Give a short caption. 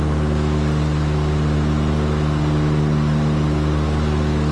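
Cabin drone of a Tecnam P2006T's two Rotax 912 engines and propellers running steadily in flight.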